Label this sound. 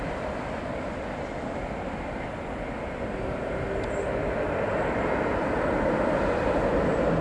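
jet engine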